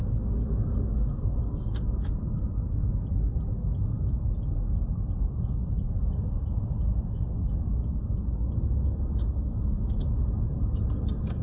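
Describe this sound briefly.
Road and engine noise inside a moving car's cabin: a steady low rumble.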